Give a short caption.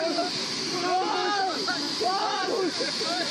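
Several people's voices overlapping, laughing and calling out excitedly, over a steady high hiss.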